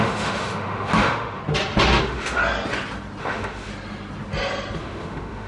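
Several sharp knocks and clatters in a kitchen, the loudest about half a second in, over a faint steady low hum.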